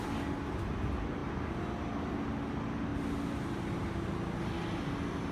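Steady rumble of an R46 subway car running, heard from inside the passenger cabin.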